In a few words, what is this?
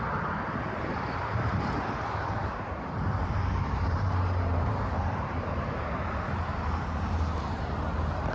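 road traffic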